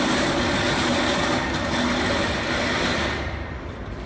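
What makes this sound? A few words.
drain cable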